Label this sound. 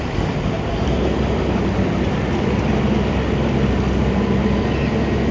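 outboard motor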